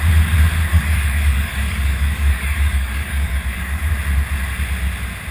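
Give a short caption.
Wind buffeting a camera microphone in flight under a tandem paraglider.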